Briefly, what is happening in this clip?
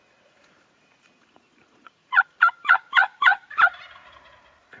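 Rio Grande wild turkey gobbler gobbling close by.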